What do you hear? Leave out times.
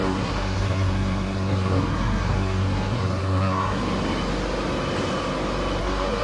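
Steady hum of an HWGC HW-T6 SMT pick-and-place machine running its automatic high-camera calibration.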